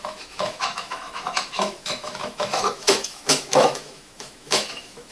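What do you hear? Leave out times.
A carrion crow working a small plastic bottle with its beak on a metal-sheeted cabinet top: a run of clicking, knocking and clattering.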